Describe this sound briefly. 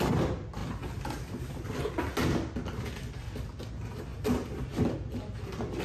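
Cardboard packaging and plastic vacuum attachments being handled as they are pulled out of the box: irregular knocks and clatters among rustling.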